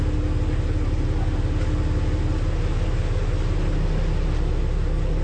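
The inboard engines of a large party fishing boat running steadily under way, a loud low drone with a fast, even pulse.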